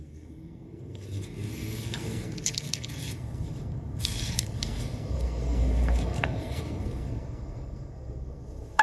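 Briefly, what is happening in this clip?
Handling noise of tools and metal parts.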